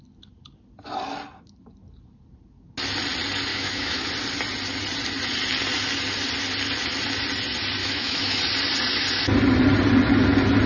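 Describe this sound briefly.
Steady hiss of a frying pan of pork and vegetables in sauce cooking on an electric hob.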